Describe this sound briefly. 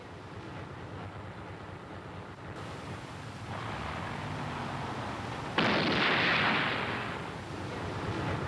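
Battle noise on an old film soundtrack.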